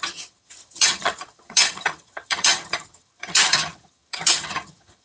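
Metal clanking at a cast-iron fly press: about six sharp metallic knocks with a short ring, one roughly every second, as the steel hook is set under the punch to stamp a touch mark.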